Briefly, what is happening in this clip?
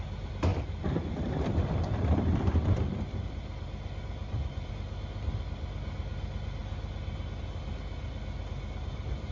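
Mack MR garbage truck idling steadily while plastic trash carts are tipped into the rear hopper of its Heil Formula 4000 packer.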